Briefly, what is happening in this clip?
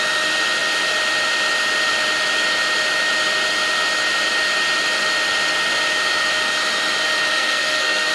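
Electric paint-stripping heat gun switched on and running steadily, its fan blowing a loud, noisy rush of hot air onto a solder-heaped circuit board to melt the solder.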